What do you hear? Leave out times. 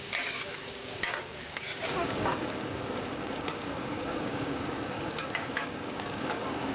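Cubed radish cake frying in oil on a large flat wok: a continuous sizzle with repeated scraping and clinking of two metal spatulas against the pan as the cubes are tossed.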